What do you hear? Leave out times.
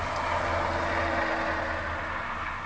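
Motor vehicles driving past on a town street, with low engine tones.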